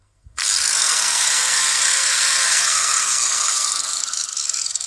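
Electric angle grinder fitted with a wire brush, switched on about half a second in and running loud with a high whine and hiss; the whine sinks in pitch through the second half.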